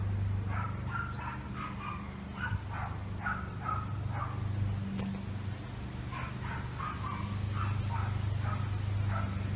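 A dog barking repeatedly in two runs of short barks, over a steady low hum.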